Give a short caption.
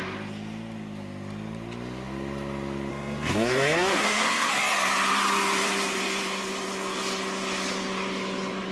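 Can-Am Maverick X3 side-by-side engine at full throttle on drag-race launches.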